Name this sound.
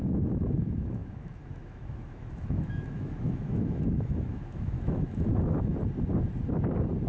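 wind noise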